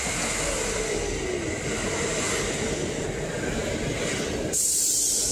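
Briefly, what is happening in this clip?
R46 subway train arriving at the platform, its cars rolling past close by with a loud, steady rumble and rattle.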